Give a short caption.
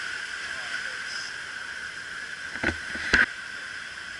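Steady rush of a small waterfall cascading over rocks into a pool.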